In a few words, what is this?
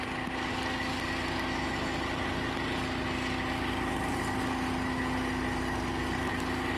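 fire engine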